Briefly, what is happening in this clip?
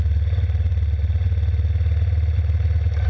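Yamaha Grizzly 600 ATV's single-cylinder four-stroke engine running steadily at low, even speed while riding along a grassy path.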